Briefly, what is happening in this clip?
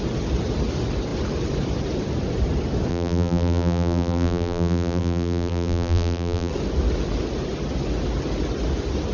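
Strong wind blowing, a steady low rumble that swells and eases slightly.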